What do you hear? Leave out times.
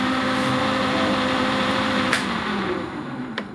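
Celtic 14 metal lathe's electric motor and headstock starting up suddenly and running with a steady hum.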